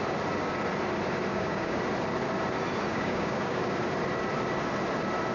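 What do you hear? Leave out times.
Steady hum and rush of air-handling in a large aircraft hangar, even throughout, with a few faint steady tones running through it.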